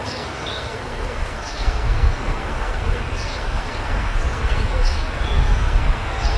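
Wind rumbling on the microphone, getting louder about one and a half seconds in, with faint bird chirps now and then.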